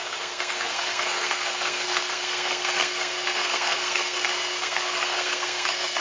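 Lottery ball-draw machine running: a steady motor hum under the continuous clatter of numbered balls tumbling about in its chamber, with balls dropping into the outlet tubes.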